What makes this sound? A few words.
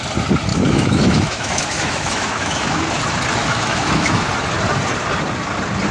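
truck engine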